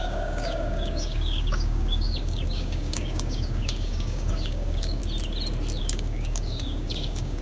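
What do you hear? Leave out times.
Chickens clucking with many short chirping calls, over a steady low rumble. A few sharp clicks come through as matches are struck on the matchbox.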